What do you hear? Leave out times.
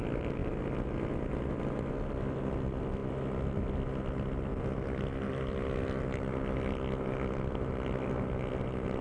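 Honda CG Fan 150's single-cylinder four-stroke engine running at steady high revs through an aftermarket Torbal Racing exhaust, heard from the rider's seat.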